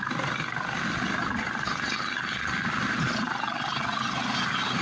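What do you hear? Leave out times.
Eurocopter AS365 Dauphin helicopter with twin turboshaft engines running at takeoff power, the turbines and rotor making a steady whine and hum as it lifts off the pad and climbs away.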